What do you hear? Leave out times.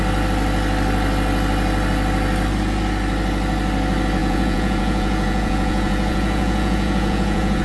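Kubota V3800T four-cylinder diesel generator sets running steadily at constant governed speed (1500 rpm, 50 Hz) with a continuous even drone, the two sets paralleled and sharing the electrical load.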